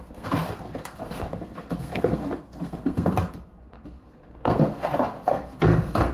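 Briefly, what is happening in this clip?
Tableware clinking.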